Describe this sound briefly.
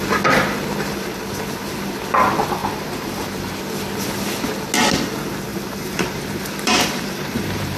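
A serving spoon knocking and scraping against the stainless steel inner pot of an Instant Pot as browned beef chunks are scooped out.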